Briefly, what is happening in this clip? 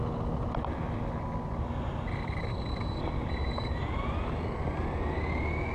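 Stock Arrma Typhon 3S RC buggy's brushless motor whining as it accelerates away at full throttle on a speed run.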